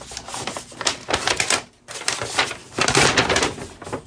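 A stiff paper instruction sheet being unfolded and handled: crisp crackling rustles, with a brief pause about two seconds in.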